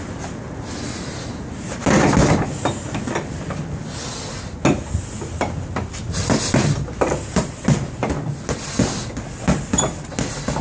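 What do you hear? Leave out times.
Boxing gloves punching a heavy bag: sharp thuds in bursts of several quick punches with short pauses between.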